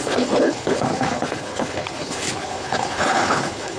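Hands handling small metal motorcycle ignition parts and their taped wiring on a tabletop: a string of light clicks, taps and rubbing, with a denser burst of rustling a little past three seconds in.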